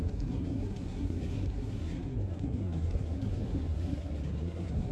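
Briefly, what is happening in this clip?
Vehicle driving on a wet motorway: a steady, loud low road rumble with an even hiss of tyres on the wet surface.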